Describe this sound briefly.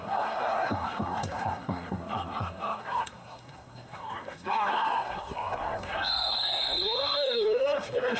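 Several voices shouting and calling out at a football game.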